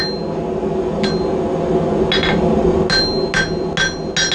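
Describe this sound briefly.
Blacksmith's hand hammer striking hot steel on an anvil, each blow ringing.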